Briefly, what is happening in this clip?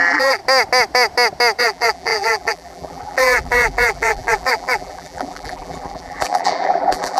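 A hunter's duck call blown in a quacking sequence: a few long quacks.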